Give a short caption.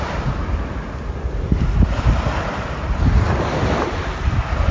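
Sea waves breaking and washing up the shore.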